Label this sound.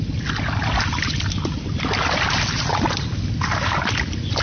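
water splashing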